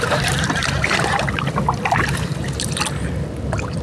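Water lapping and trickling against a small outrigger boat's hull, with a low steady hum underneath and scattered faint clicks.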